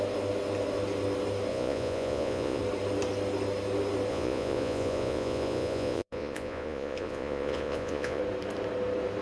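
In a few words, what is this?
machine hum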